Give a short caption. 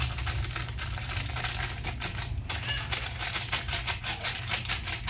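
Hands stirring and splashing in a plastic cooler of water as grape juice powder is mixed in, with sloshing and liquid pouring back as it is scooped up and let fall.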